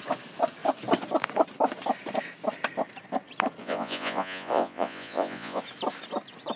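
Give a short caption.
A broody hen clucking in quick, short, repeated calls over her newly hatched chicks, with the chicks' high peeps scattered through.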